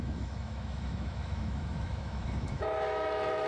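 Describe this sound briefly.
Diesel freight train running with a steady low rumble.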